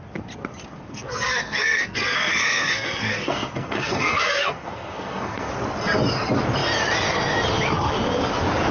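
Pigs squealing and grunting inside a crowded livestock transport trailer, in harsh cries that come and go, with scattered knocks.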